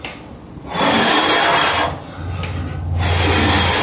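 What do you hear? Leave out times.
A man breathing hard during exercise.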